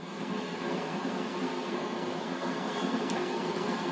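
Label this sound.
fan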